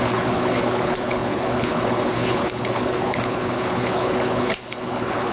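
Steady mechanical hum in the room, with scattered light clicks of a nylon plastic rifle bipod being handled and seated on its rail, the sharpest click about four and a half seconds in.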